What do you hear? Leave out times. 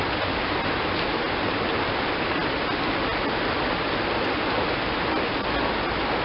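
Heavy rain pouring steadily onto garden leaves and gravel, an even, unbroken hiss of countless drops.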